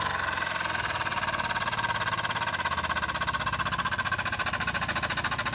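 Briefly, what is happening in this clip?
Air-operated jacking beam on a vehicle ramp running under load, lifting a car's rear wheels clear of the runways.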